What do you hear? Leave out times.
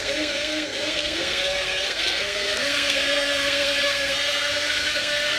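Remote-control model speedboat's motor whining as it runs across a pool.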